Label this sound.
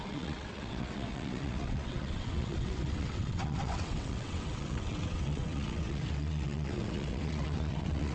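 traffic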